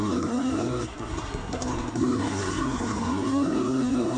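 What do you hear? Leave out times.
Dirt bike engine running hard on a rough trail, its pitch rising and falling constantly with the throttle, with short dips as the rider backs off.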